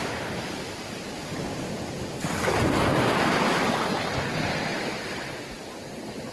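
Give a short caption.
Small Mediterranean Sea waves breaking and washing up a coarse-sand beach strewn with pebbles.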